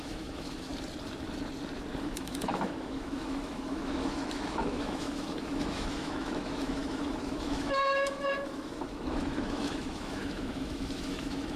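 A bike riding along a forest track: steady rolling and rushing noise, with a few light knocks. About eight seconds in comes a brief high squeal, twice in quick succession.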